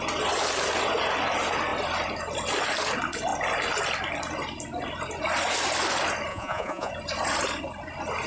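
Small sea waves lapping and sloshing against a moored boat's hull, in surges every two or three seconds.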